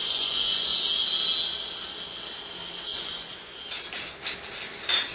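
Dental handpiece running a bur against the stay plate's tooth to adjust its incisal edge, a steady high-pitched hiss-whine that stops about three seconds in. Light clicks and clinks of instruments follow near the end.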